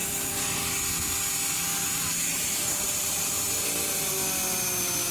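500-size radio-controlled model helicopter hovering low, its motor and rotor giving a steady high-pitched whine with a constant hum beneath it.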